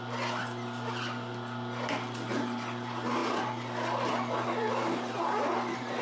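Masticating slow juicer running with a steady motor hum while spinach leaves are pushed down its feed chute with a plastic plunger. Irregular crackling and rubbing as the leaves are crushed and the plunger scrapes in the chute, louder about three and a half and five and a half seconds in.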